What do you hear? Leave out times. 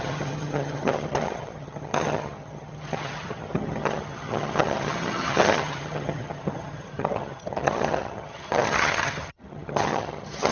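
New Year's Eve fireworks and firecrackers going off all around: an almost unbroken series of irregular bangs and crackling.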